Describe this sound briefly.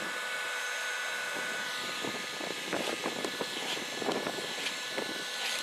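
Electric heat gun running with a steady whine as it is held on varnished teak to soften the old varnish, with a scraper rasping over the wood now and then.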